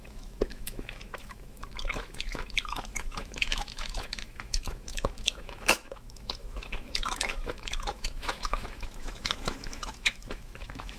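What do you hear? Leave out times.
Close-miked eating of sea snails in the shell: wet sucking and chewing as the meat is drawn out, with many short sharp clicks of shell and teeth.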